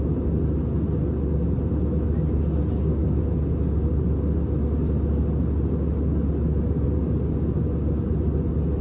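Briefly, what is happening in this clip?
Steady, deep cabin roar of an Airbus A320-214 in flight, its CFM56 engines and the air rushing past the fuselage heard from a passenger seat, unchanging throughout.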